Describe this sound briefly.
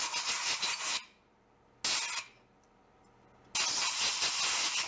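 Compressed-air blow gun blasting into the bevel-gear housing of an old outboard's lower unit.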